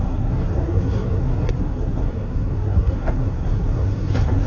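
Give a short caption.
A boat's engine running steadily, heard inside the cabin as a low drone with a steady hum, and a few short knocks and rattles now and then.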